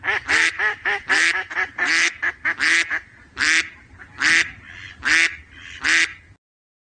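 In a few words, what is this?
zebra, duck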